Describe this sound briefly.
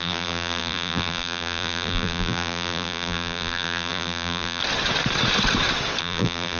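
Canyon Nerve full-suspension mountain bike riding fast down a dirt trail: a steady rush of tyres on the ground, broken by irregular knocks and rattles as the bike goes over roots and rocks.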